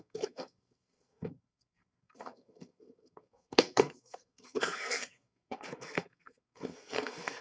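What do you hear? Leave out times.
Cardboard shipping box being opened and handled by hand: irregular bursts of scraping, rubbing and rustling of cardboard flaps and packing.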